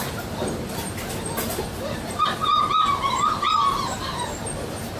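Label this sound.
puppy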